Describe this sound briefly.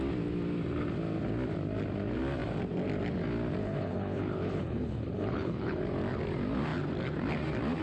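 Yamaha YFZ450 race quad's single-cylinder four-stroke engine running hard, its pitch rising and falling as the throttle is opened and closed. It is heard loud and close from a camera mounted on the quad, with a few short knocks.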